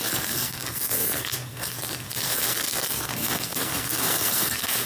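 Plastic packaging bags crinkling and rustling in irregular bursts as they are handled and pulled open.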